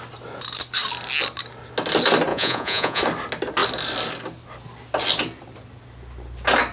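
Socket ratchet clicking in several short runs of strokes, then twice more on its own, as a spark plug is run into a Briggs & Stratton flathead engine.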